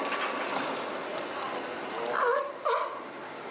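California sea lions barking twice near the end, two short loud calls about half a second apart. Under them is a steady wash of splashing pool water and the voices of people around the pool.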